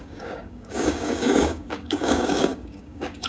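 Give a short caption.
A person slurping spicy noodles.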